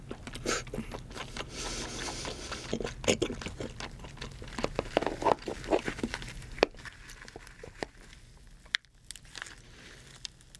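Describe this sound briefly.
Boiled king crab being eaten close to the microphone: shell scraping and crackling as meat is pulled from the cracked legs and claw, with chewing and biting of the soft meat.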